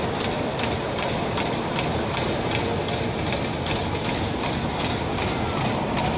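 Cars of a spinning carnival ride running at speed around their circular track, heard from on board: a steady rumble with the wheels clacking over the track joints in a quick even rhythm.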